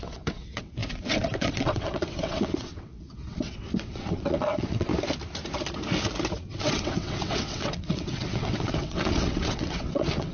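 Clear plastic food-storage containers being handled: lids clicking and plastic knocking at irregular intervals, with the rustle of a paper bag being rummaged through.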